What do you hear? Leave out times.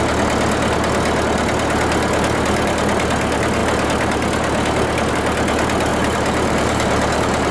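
A boat's engine running steadily, heard from aboard the moving boat, with a constant rushing noise over the low engine drone.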